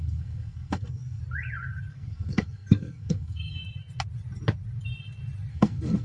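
Scattered sharp clicks and taps as a screw and a cordless drill are handled against a small wooden block, over a steady low hum. A short high chirp sounds about one and a half seconds in, and brief high tones sound twice near the middle.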